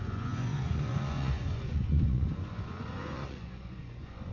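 Motorcycle engine revving up and down twice, the pitch rising and falling, over a heavy low rumble.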